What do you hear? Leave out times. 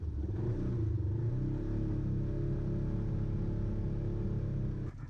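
Polaris RZR side-by-side's engine running and revving over rough ground, its pitch rising and falling with the throttle.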